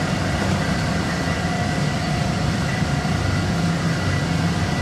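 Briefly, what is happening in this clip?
Woodworking shop machinery running steadily, with dust-collection suction and motor noise and steady whining tones over it.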